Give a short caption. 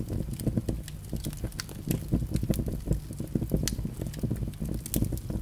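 Wood fire burning in a fireplace: a steady low rumble of flames with frequent, irregular sharp crackles and pops from the burning logs.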